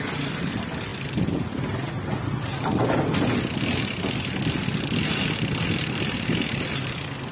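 Small dump truck moving off from close by, its engine running under load and getting louder about three seconds in, over general road traffic.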